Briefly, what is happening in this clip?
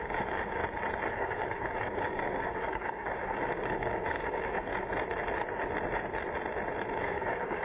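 Steady mechanical running noise of a 16 mm scale garden-railway model diesel locomotive and its wagon, heard up close: the motor and gearing whirring and the wheels running on the track.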